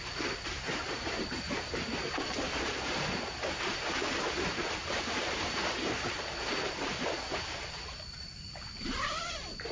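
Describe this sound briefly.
Night jungle ambience beside a river: a steady hiss with irregular crackles and small knocks, and a constant high-pitched insect drone.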